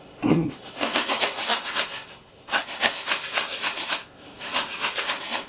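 Pear being grated on a metal box grater: quick rasping strokes, about six a second, in three runs with short pauses between, after a brief thump at the start.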